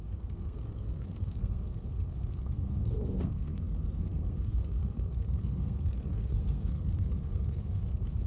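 Steady low road and tyre noise inside a car's cabin on a wet road, with the windshield wipers swishing across the glass twice: right at the start and again about three seconds in.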